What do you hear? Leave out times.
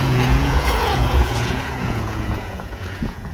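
Volvo XC90 SUV engine revving under load as it drives on packed snow.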